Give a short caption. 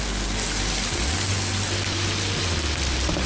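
Fish fillets frying in foaming butter in a pan, a steady sizzle with a few light ticks of spattering.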